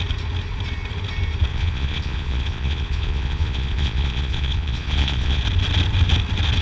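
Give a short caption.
Harley-Davidson Road Glide's V-twin engine running steadily at cruising speed, mixed with wind rushing over the microphone.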